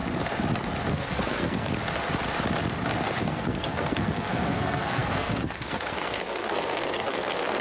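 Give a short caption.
Wind buffeting the camera microphone in a thunderstorm, with rain.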